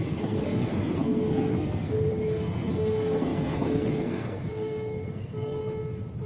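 Green State Railway of Thailand passenger carriages roll past at close range, with steel wheels running on the rails. A level-crossing warning alarm sounds a repeated tone about once a second. The rolling noise drops off about four and a half seconds in as the last carriage passes, leaving the alarm and a single sharp click near the end.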